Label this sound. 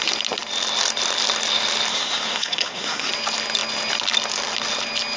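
wire brush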